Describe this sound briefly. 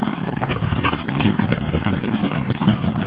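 Low, muffled background noise with faint scattered clicks and no clear voices.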